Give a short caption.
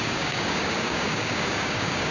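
Fast mountain river rushing over rocks: a steady, even rush of water.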